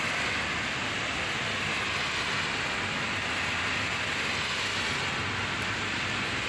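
Steady hiss of heavy rain falling on wet pavement and parked cars, with a faint low hum of passing traffic underneath.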